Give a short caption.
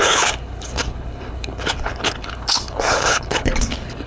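Close-miked eating of cold kudzu-root noodles in broth: wet chewing and mouth clicks.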